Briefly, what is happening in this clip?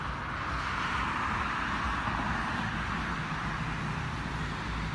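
Road traffic.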